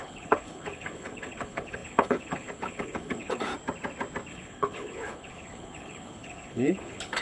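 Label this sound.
knife chopping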